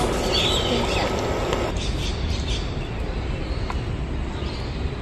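Outdoor background noise with a steady low rumble and a faint bird call about half a second in.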